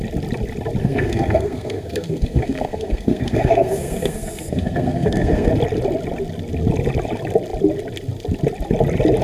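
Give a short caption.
A scuba diver breathing through a regulator, heard underwater: a continuous low bubbling rumble of exhaled air.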